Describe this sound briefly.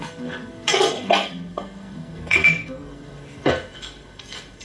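Metal kitchen utensils and cookware clinking and clattering: about six sharp, separate knocks with brief ringing.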